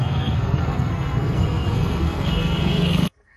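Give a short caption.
Swaraj 855 tractor's three-cylinder diesel engine running steadily, heard from the driver's seat.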